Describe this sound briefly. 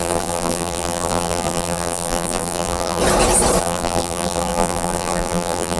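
Steady running and splashing water from an aquarium filter return churning the tank's surface, with a faint steady hum underneath.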